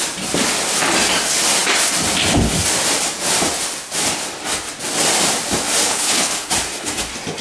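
Irregular knocks, scrapes and rustling from hand work at the bottom of a basement wall.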